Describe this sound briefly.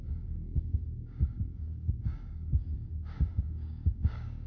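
Soundtrack of slow heartbeat-like low thuds, often in pairs, over a steady low drone.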